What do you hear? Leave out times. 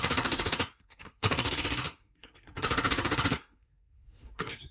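Hammer blows on a steel ratchet extension used as a drift to knock a mid bottom bracket bearing out of a BMX frame, metal on metal. A few single strikes.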